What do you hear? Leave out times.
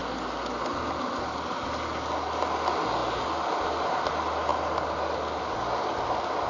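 OO gauge model of a Wainwright D Class 4-4-0 locomotive hauling coaches along the track.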